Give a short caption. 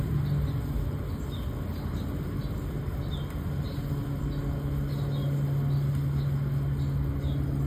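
Cessna 208 Caravan's single PT6A turboprop engine giving a steady low drone as the plane flies past.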